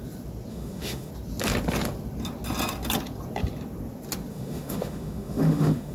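Scattered clicks and knocks of small tools and parts being handled on a workbench. The sharpest comes about a second in, a few lighter ones follow, and a duller knock comes near the end.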